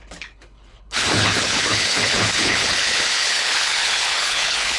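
Electric jigsaw switched on about a second in and cutting through a wooden board, running steadily. A few light clicks of handled wood come before it starts.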